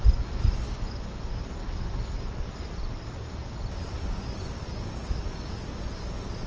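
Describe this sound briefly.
A faint, steadily pulsing high-pitched insect trill, like crickets.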